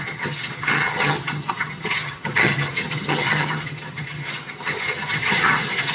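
Irregular clattering and knocking on the soundtrack of markhor goats fighting on a rocky cliff, played through a television's speakers.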